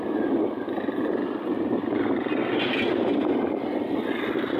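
Vehicle engine and road noise heard from a vehicle riding along a street, a dense rough rumble with no clear pitch.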